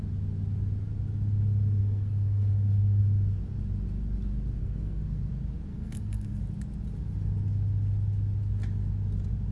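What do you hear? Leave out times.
A steady low hum that swells and eases in level.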